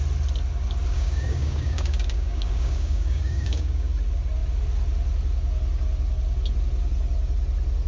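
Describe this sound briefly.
Jeep Wrangler moving over a trail, picked up from beneath the vehicle: a steady heavy low rumble from the running engine and drivetrain, with a few short sharp clicks.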